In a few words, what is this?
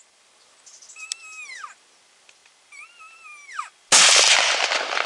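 rifle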